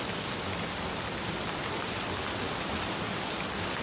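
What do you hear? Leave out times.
Gentle rain falling steadily, an even hiss with faint scattered drop ticks throughout.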